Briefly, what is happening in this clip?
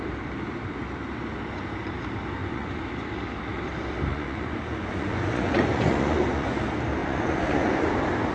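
Buses running at a bus station.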